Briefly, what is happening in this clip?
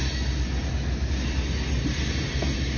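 Freight train's tank cars rolling past close by: a steady low rumble of steel wheels on the rails, with high-pitched wheel squeal coming and going in patches.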